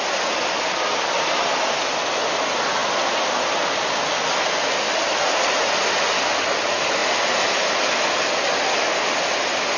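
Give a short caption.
Fountain jets splashing into their stone basin.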